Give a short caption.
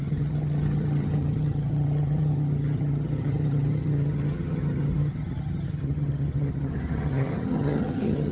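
Motorcycle engine running while riding.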